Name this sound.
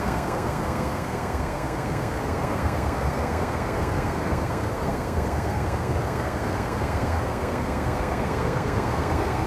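river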